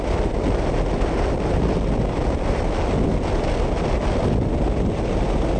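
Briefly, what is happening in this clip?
Freefall wind rushing over a helmet camera's microphone, loud and steady.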